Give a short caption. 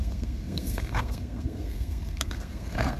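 Several dogs eating from bowls, with irregular chewing and slurping and scattered clinks and knocks against the bowls.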